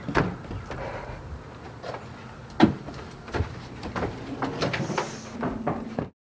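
A person coming in through a front door and walking into a room: scattered knocks and thumps of the door and footsteps, the loudest about three seconds in, then a quick run of lighter taps. The sound cuts out completely for a split second near the end.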